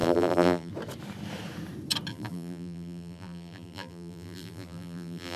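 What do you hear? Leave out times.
Ratchet and socket working the transmission drain plug.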